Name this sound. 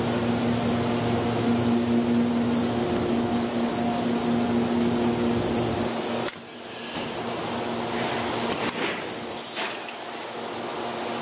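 industrial machine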